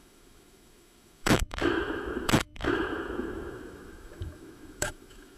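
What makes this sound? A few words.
gunshot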